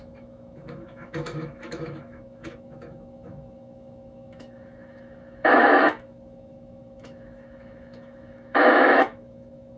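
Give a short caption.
Amateur-radio receiver static from the transceiver's speaker cuts off abruptly, leaving a faint steady hum and a few soft clicks.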